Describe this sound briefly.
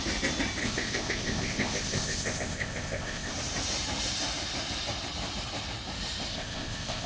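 Durango & Silverton narrow-gauge steam locomotives, a double-header led by K-28 No. 476, working: a steady hiss of steam with a rapid, even pulsing chuff.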